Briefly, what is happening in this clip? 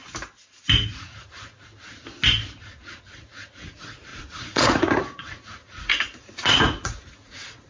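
Wooden rolling pin rolling out a puff pastry sheet on a wooden chopping board.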